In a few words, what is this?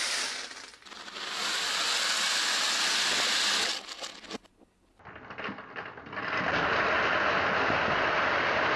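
plastic beads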